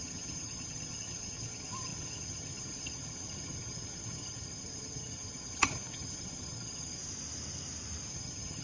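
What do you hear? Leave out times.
A steady chorus of night insects such as crickets, trilling high and faint.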